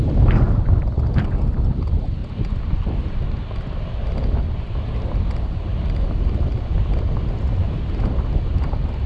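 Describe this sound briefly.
A vehicle driving up a gravel road: a steady low rumble of engine and tyres, with wind buffeting the microphone.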